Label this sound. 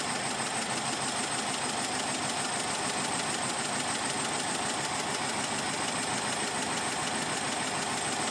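car engine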